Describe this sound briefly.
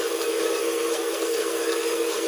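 BL250D bench metal lathe running with a steady hum while its carriage feeds a turning tool along the outer diameter of a round metal blank.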